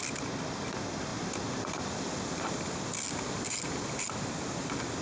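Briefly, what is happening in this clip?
Ratchet wrench clicking in short bursts while undoing the 10 mm bolts that hold a cooling fan to its fan clutch, with a few single sharp metal clicks in between.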